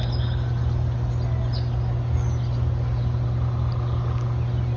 Soundscapes > Nature
Rich morning, soundscape 04/14/2023
farm, morning, ambience